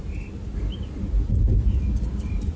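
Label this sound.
bird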